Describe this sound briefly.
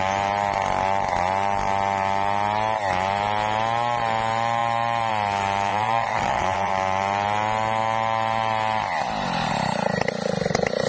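Two-stroke chainsaw running at high revs, cutting into the base of a jabon tree trunk, its engine note wavering as the chain bites into the wood.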